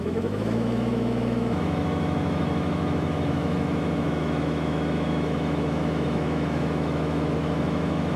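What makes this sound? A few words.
tractor engine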